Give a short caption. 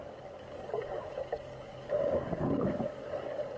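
Muffled underwater sound picked up by an action camera in its waterproof housing.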